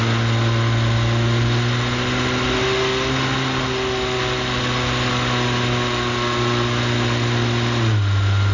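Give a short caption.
Onboard sound of an RC T-28 model plane's motor and propeller in flight, a steady drone with a rush of air over the camera.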